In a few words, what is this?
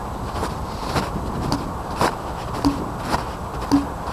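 footsteps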